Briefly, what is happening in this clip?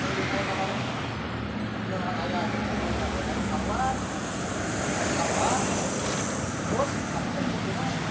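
Road traffic noise.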